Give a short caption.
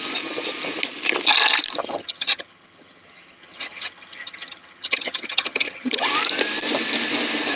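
Bicycle ridden over a woodland trail: tyres crunching over the ground, and the bike clicking and rattling over bumps.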